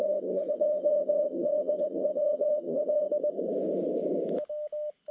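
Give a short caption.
Morse code (CW) from a Xiegu G90 transceiver: received signals from a pileup of calling stations in narrow-filtered band noise, alternating with the clean sidetone of the operator's own keying.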